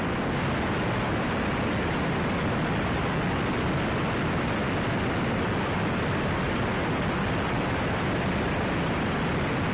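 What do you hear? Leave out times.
Steady rushing wind noise from the airflow over a camera mounted outside a light airplane in flight, with no distinct engine tone.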